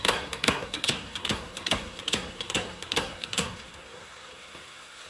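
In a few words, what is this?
power hammer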